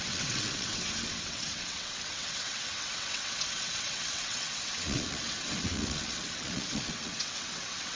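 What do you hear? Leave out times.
Steady rain falling during a thunderstorm, with low rolls of thunder coming and going.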